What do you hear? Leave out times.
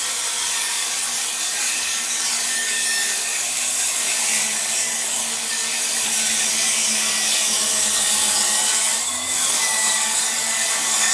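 Milwaukee M18 FUEL 8-1/4-inch cordless table saw ripping long boards lengthwise.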